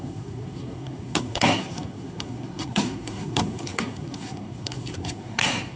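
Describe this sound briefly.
Irregular sharp knocks and clicks, about ten of them, some in quick pairs, over a steady low hum.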